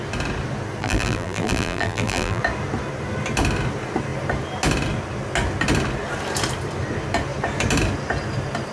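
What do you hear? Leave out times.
A spoon stirring milk and custard mixture in a saucepan, knocking and scraping against the pan in irregular clicks as it is kept moving while the custard heats.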